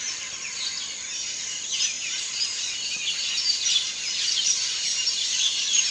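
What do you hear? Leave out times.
Forest ambience: a dense, continuous, high-pitched chorus of insects made of many rapid pulses, with bird calls mixed in.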